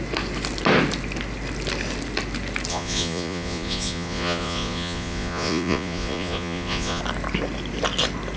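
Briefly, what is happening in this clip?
Close-up eating sounds: a man biting and chewing tandoori chicken and paratha.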